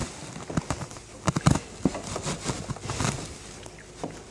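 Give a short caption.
Irregular small clicks and scrapes as a hand crimping tool closes a metal upholstery spring clip around a coil spring's bottom coil and the jute webbing.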